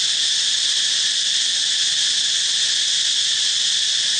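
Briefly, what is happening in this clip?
Loud, steady high-pitched drone of insects, unbroken and unchanging throughout.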